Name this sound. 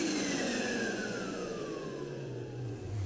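vacuum cleaner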